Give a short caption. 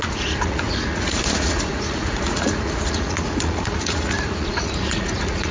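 House crows pecking grain from a plastic bowl: sharp, irregular clicks of beaks on the bowl and grain.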